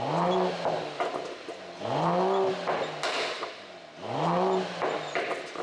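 Mercedes-AMG E53's turbocharged inline-six revved three times about two seconds apart, each rev rising and falling. Each rev is followed by crackles and pops from the exhaust as the revs drop, the effect of an ECU pop-and-bang tune.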